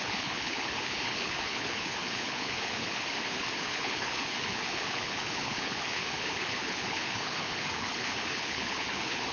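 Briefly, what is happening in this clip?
Shallow mountain stream rushing and splashing over rocks in small cascades, a steady rush of water.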